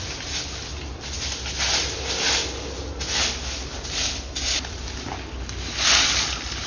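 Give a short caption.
Repeated rough scraping or rubbing strokes at an uneven pace.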